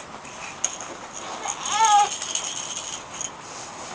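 A short, high-pitched animal call that rises and falls in pitch, about two seconds in, with a few light clicks around it.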